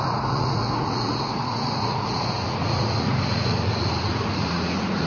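Insects chirring: a faint, steady high-pitched trill that pulses slightly about twice a second. A single sharp click near the end.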